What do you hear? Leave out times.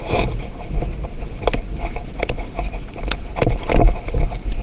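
Running footsteps through grass and brush, with gear and the paintball marker knocking and swishing against the player's body and head-mounted camera.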